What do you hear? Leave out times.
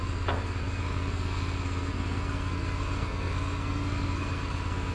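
Wood-Mizer LT15 portable band sawmill's engine running steadily at idle, with a few sharp knocks from the log being turned with a cant hook.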